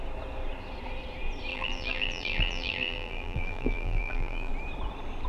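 A songbird sings four short whistled notes, each sliding down in pitch, over a low steady rumble.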